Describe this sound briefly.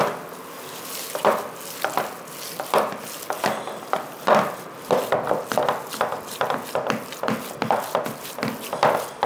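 Knife chopping food on a cutting board.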